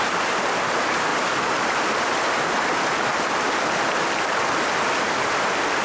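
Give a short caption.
Fast, shallow stream rushing over stones: a steady water noise.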